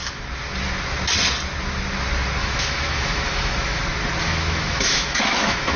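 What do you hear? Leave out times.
Hand or power tools working the Torx bolts on the back of a Mercedes 722.6 (NAG1) automatic transmission.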